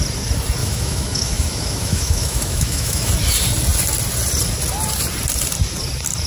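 A steady low outdoor rumble with a few short rustles and snaps near the end, as a baby monkey grabs and pulls at leafy plant stems.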